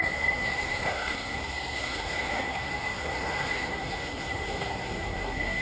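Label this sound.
timing beeper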